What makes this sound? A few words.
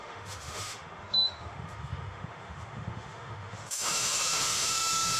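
compressed air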